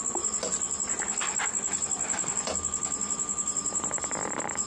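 Steel serving spoon clinking and scraping against a steel kadai and bowl as curry is served: a few light clinks, then a quick rattling scrape near the end. A steady high pulsing trill runs underneath.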